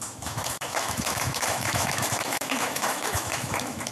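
Handling noise from a live handheld microphone: irregular knocks, bumps and rustles as it is taken from one hand, carried and passed to another person.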